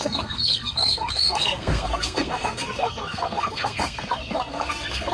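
A flock of Shamo gamefowl clucking, with many short clucks overlapping and a few higher calls about half a second in.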